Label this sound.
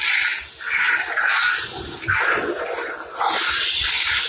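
lightsaber swoosh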